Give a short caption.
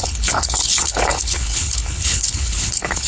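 Stone roller grinding yellow mustard seeds on a flat stone slab (sil-batta): gritty scraping strokes with crunching clicks as the seeds are crushed into paste.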